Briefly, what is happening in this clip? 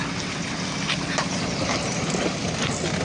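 An engine idling steadily, with light scattered clicks and knocks over it.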